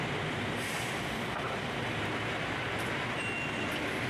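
Hi-rail truck running along railroad track, a steady noise of engine and rail wheels, with a short high tone near the end.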